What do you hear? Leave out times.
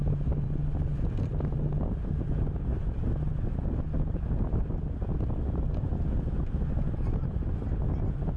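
Wind buffeting the microphone at a moving vehicle's open window, over the steady rumble of the vehicle's engine and tyres on a concrete road.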